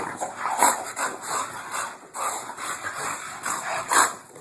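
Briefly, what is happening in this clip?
Two bulldogs play-fighting, making an unbroken stream of short, irregular vocal noises with frequent louder peaks.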